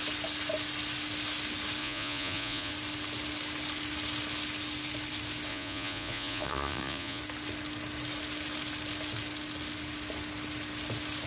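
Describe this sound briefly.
Tomato puree sizzling in hot oil in a pan as it is poured in and stirred with a wooden spatula.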